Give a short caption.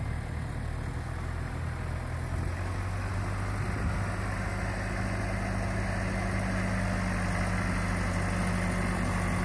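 John Deere 6400 tractor's four-cylinder diesel engine running while pulling a Lemken reversible plough.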